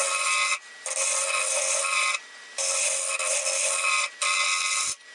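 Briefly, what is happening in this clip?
Negative rake scraper shearing the outside of a spinning wooden bowl on a wood lathe: a steady rasping scrape with a faint lathe whine.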